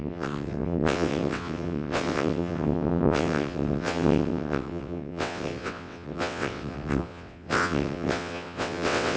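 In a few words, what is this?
fireworks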